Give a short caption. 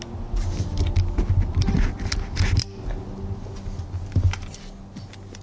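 Irregular clicks, taps and small knocks of a camera and telephoto lens being handled and moved around, with soft rustling between them.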